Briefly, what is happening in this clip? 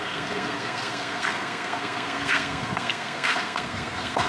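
Footsteps scuffing on a clay tennis court, with scattered light knocks and clicks.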